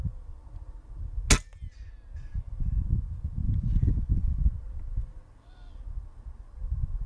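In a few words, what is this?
air rifle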